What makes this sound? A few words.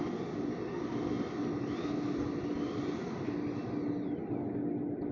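electric drill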